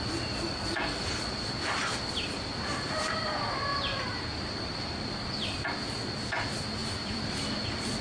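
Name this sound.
paintbrush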